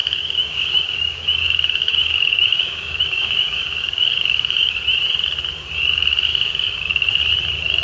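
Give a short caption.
A dense chorus of many frogs calling at once: a continuous high-pitched din of overlapping calls.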